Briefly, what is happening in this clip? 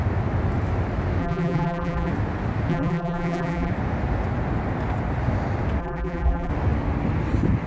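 A vehicle engine running steadily with a low rumble.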